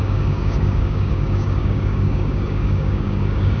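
A motor running with a steady low rumble and a constant hum, unchanging throughout.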